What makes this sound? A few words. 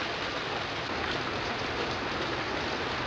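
rain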